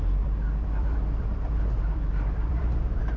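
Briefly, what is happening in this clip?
A heavily loaded truck's diesel engine drones deep and steady as the truck crawls over a rough dirt mountain track, heard from inside the cab.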